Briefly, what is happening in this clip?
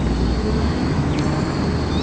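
Outdoor ambience with small birds chirping now and then: a quick run of notes and several short rising whistles.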